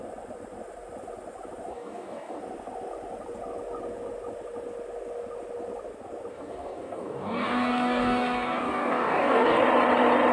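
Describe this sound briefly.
Class 91 electric locomotive standing at the platform.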